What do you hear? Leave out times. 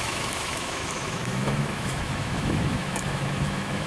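Motor vehicle driving slowly, heard from on board: road rumble.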